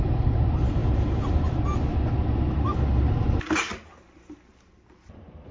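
Steady low rumble of a moving car heard inside the cabin, with a few brief, faint high squeaks from a beagle puppy in a cardboard carrier. About three and a half seconds in it cuts to a sharp knock, then a quiet room with a few light ticks near the end.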